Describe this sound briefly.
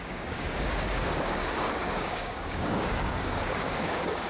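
Shallow river water churning and splashing as a crocodile drags a struggling wildebeest through it, with wind rumbling on the microphone.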